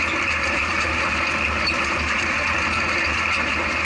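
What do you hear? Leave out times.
Off-road race vehicle's engine and drivetrain running steadily at speed, heard from inside its open cockpit, with small rattles from the chassis.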